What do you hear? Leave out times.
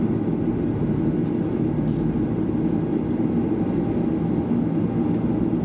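Boeing 737-800 at takeoff power, heard inside the cabin over the wing: a loud, steady jet-engine and runway rumble as the airliner accelerates down the runway.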